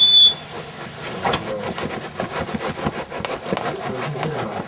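Socked feet shuffling and scuffing across carpet in a dense run of rubbing scrapes. It opens with a short, loud burst that carries a high steady tone.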